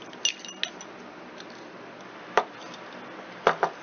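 Metal paper clips clinking against a small ceramic dish as a hand rummages through it, followed by a few light knocks of things set down on the table, the last two close together near the end.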